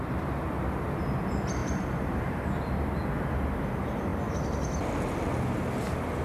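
Steady town street ambience: a low, even rumble of distant traffic with a few short bird chirps about two seconds in and again near the middle.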